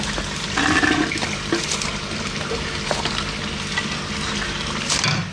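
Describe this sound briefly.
Steady splashing of a koi pond waterfall, with a low hum underneath. A few short knocks of a plastic air-pump housing being set down into a concrete box.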